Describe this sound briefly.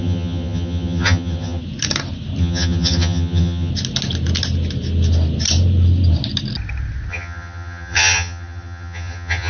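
Small copper pieces cut from pipe being handled and worked with hand tools on a wooden workbench: scattered metallic clicks and clinks, with about four louder sharp sounds spread through.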